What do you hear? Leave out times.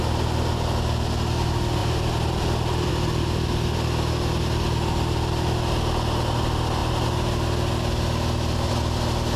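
Engine of a small skydiving aircraft running steadily in flight, a constant low drone heard from inside the cabin.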